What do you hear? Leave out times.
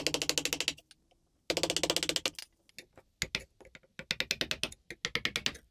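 A steel chisel cutting into a beech block.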